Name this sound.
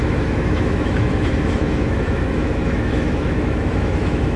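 road roller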